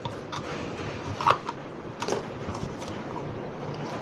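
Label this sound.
screwdriver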